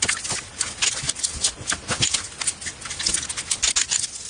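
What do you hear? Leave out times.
Torque wrench ratcheting in short runs of light, irregular clicks as the oil cooler's T30 bolts are tightened to 12 Nm.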